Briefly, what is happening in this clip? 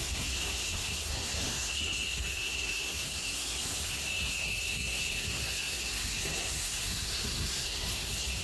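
Pneumatic orbital sander running with 80-grit pads: a steady high whine, wavering slightly in pitch, over a continuous hiss. It is sanding the old glue off the rubrail seam on a hypalon tube to prepare it for fresh glue.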